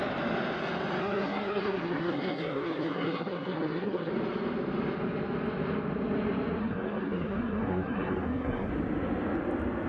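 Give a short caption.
Airbus A340-300 with four CFM56 turbofan engines at climb power, passing close overhead.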